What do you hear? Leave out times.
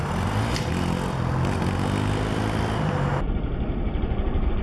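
Dirt bike engine revving as the bike is ridden across grass and up a wooden ramp, its note rising and falling several times with the throttle.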